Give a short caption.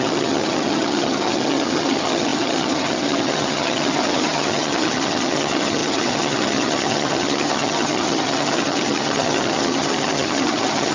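Zipper-tape needle loom running at speed: a steady, fast mechanical clatter over a hum.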